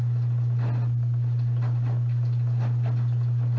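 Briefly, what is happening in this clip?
Maytag top-load washing machine giving a steady low electrical hum.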